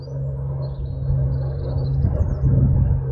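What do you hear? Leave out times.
Distant Spitfire's piston aero-engine droning steadily at one pitch, growing louder as the aircraft approaches.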